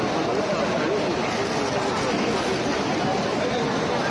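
Indistinct chatter of several people, voices overlapping, over a steady background hum of a large hall.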